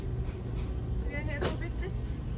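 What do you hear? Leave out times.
Steady low drone of a car ferry's engines heard from inside the ship, under background voices.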